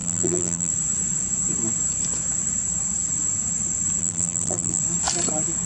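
Steady, high-pitched insect drone, one unbroken tone, over a low hum, with a few faint short calls and a sharp click about four and a half seconds in.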